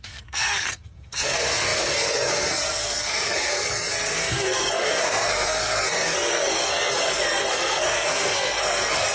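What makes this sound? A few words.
cordless drill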